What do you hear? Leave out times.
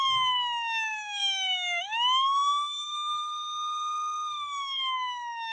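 Emergency-vehicle siren wailing: each cycle rises quickly, holds.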